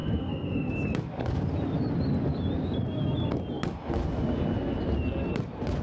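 Aerial fireworks shells bursting overhead: about five sharp bangs, one to two seconds apart, two of them close together in the middle, over steady background noise. Thin high whistles glide slightly down before some of the bangs.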